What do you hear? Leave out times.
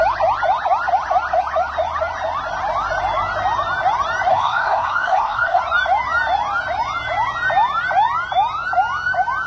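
Several ambulance sirens sounding at once as a convoy passes.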